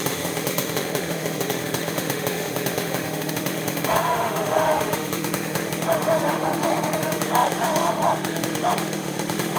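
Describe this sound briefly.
Chainsaw idling steadily, hanging from a climber's harness.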